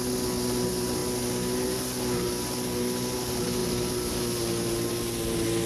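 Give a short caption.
Kawasaki 650SX stand-up jet ski's two-stroke twin engine running steadily at speed over a hiss of wind and water.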